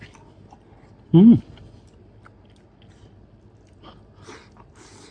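A man eating rice soaked in braised beef sauce with chopsticks: chewing and slurping mouthfuls, with light clicks of chopsticks on a porcelain bowl. About a second in he gives a short, loud 'mm' hum.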